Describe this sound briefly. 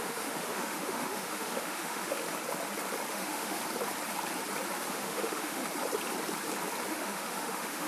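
Small creek running over a low rock step into a shallow pool: a steady rush of water with small irregular splashes.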